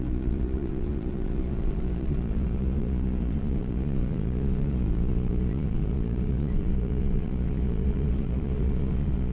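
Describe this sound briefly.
Cabin sound of a Karosa B931E city bus under way: its diesel engine running over a steady road rumble, the engine note rising and falling in pitch as the bus pulls and changes speed.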